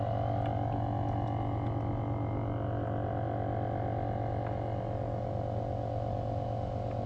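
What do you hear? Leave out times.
A steady mechanical hum made of many held tones, unchanging throughout.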